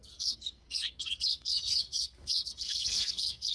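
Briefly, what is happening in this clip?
A feeding flock of Eurasian tree sparrows chirping, in busy bursts of many overlapping high chirps with short lulls between them.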